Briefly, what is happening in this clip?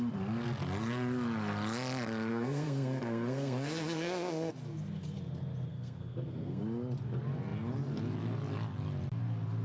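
Off-road racing engine revving hard.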